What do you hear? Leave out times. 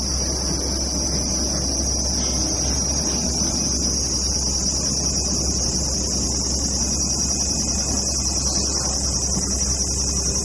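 Steady high-pitched chorus of singing insects, with a low steady hum underneath.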